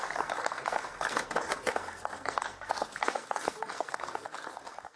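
Crowd applause: many hands clapping irregularly, with voices mixed in, dying away near the end.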